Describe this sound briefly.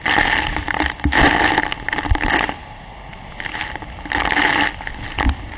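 Heavy waterfall spray pounding up close and striking the camera, in loud irregular gusts over a steady low rumble of falling water.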